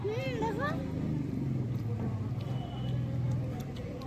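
A person's voice talking briefly in the first second, over a steady low hum of background noise that carries on after the voice stops.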